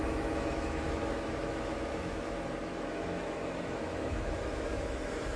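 A pack of pocketbikes' small two-stroke engines buzzing together in a steady, high-pitched drone, held on the throttle on the starting grid at the start of a race.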